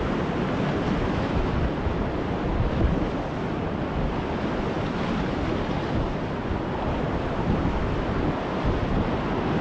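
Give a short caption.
Whitewater rapids rushing steadily, with wind rumbling on the microphone.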